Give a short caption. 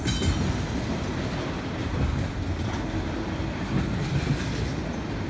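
Double-stack intermodal container train rolling past: a steady low rumble and rattle of the well cars, with wheels clacking over the rail joints and a brief high wheel squeal now and then.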